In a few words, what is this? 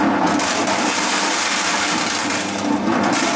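corn sheller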